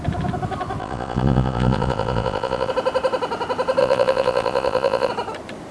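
A laughing kookaburra calling: its laugh, a rolling run of rapid, pitched pulses that swells in loudness and cuts off shortly before the end.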